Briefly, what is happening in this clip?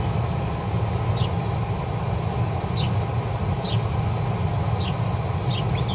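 Bard 2.5-ton wall-mounted heat pump running steadily in heat mode: a steady low hum with a fainter steady tone above it.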